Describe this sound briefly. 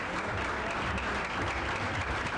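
Crowd applauding.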